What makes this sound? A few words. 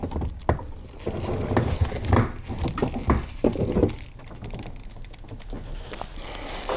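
battery handling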